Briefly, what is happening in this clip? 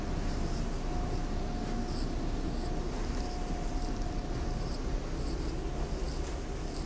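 Interior running noise of a TTC T1 subway car: a steady rumble and hiss with a thin, steady mid-pitched whine, and faint high ticking repeating through it.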